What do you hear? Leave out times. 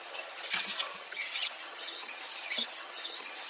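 Small birds chirping in short high calls.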